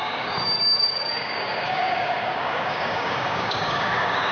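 Volleyballs being hit and bouncing on a hardwood gym floor, with indistinct voices echoing around a large hall and a short high squeak about a second in.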